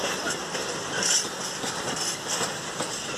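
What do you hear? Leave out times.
Container flat wagons of a freight train rolling past: a steady rumble of wheels on rail with irregular clicks and clacks as the wheels cross rail joints.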